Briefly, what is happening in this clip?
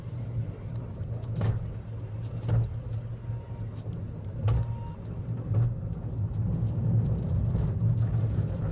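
Funicular car running along its rail track: a steady low rumble with irregular sharp clacks from the wheels and track.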